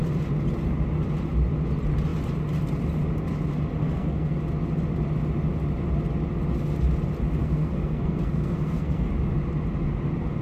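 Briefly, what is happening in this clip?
Airbus A320-214 taxiing, heard from inside the cabin beside the wing: its CFM56-5B turbofan engines run at taxi power as a steady low hum and rumble.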